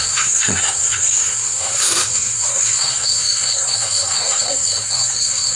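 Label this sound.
cricket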